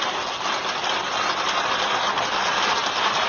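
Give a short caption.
E-Z Renda automatic wall-plastering machine running steadily, its motor and mechanism working as it presses mortar onto a block wall.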